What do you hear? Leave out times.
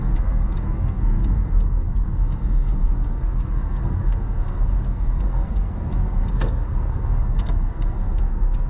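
Car driving, heard from inside the cabin: a steady low road and engine rumble.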